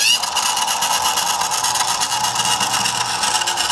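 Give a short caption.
Hard plastic toy garbage trucks clattering and knocking against each other and the cardboard box as they are picked up and shuffled by hand.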